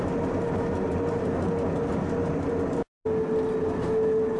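Electric rack railcar of the Pilatus cogwheel railway running, a steady whine from its drive and rack gearing over the rumble of the ride. The sound cuts out for a moment about three seconds in and resumes unchanged.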